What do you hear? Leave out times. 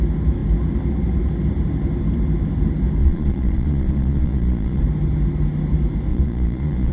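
Steady low rumble of a Boeing 737's cabin as the airliner taxis after landing, its engines at low thrust, with a steady hum underneath.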